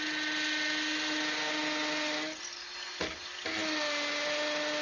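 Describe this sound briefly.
Ryobi cordless drill on hammer action, boring a 6mm masonry bit into solid brick.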